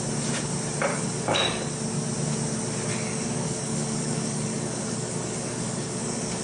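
Two sharp metal-on-metal knocks a half second apart, the second louder with a short ring, as parts and tools are handled at a car transmission's axle bore, over a steady shop hum.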